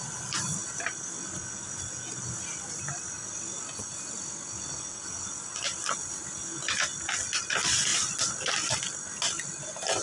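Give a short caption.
Clear vinyl film crinkling and ticking as a squeegee and fingers smooth it over a plastic speedometer cover.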